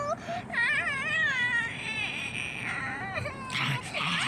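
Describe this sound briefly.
A child's voice imitating a crying baby: high, wavering wails and whimpers that break off and start again several times.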